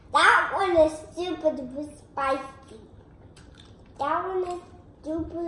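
Voices, mainly children's, in several short bursts of speech or vocalising with gaps between them.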